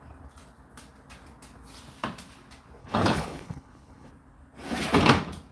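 Indesit IDC8T3 condenser tumble dryer running with a steady low hum. A click about one and a half seconds in, then two loud knocks and rustles of about half a second each at the dryer's front door, about two and a half and four and a half seconds in.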